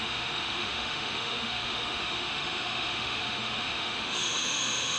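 Tool and cutter grinder running steadily as it sharpens a carbide boring bar. About four seconds in, a brighter, higher hiss joins, as the carbide is lightly touched to the grinding wheel.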